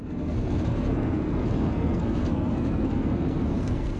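A car driving: steady engine hum and road rumble.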